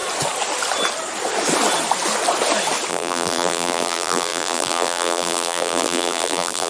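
Shallow stream water running over rocks, a steady busy gurgling and trickling.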